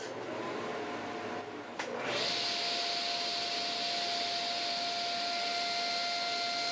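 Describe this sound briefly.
Table saw running, its blade making repeated shallow passes to nibble out a notch in a small wooden strip.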